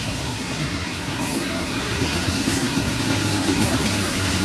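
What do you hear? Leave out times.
Double-stack intermodal container cars rolling past at a grade crossing: a steady rumble of steel wheels on rail with light clicking over rail joints.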